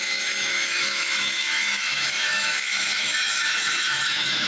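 A panel saw's blade ripping a narrow strip of wood along the fence as the piece is pushed through, a loud, steady cutting noise over the hum of its 7.5 kW three-phase motor.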